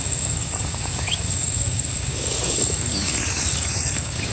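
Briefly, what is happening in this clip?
Insects droning steadily at one high pitch in tropical swamp vegetation, over a low background rumble, with a couple of faint knocks.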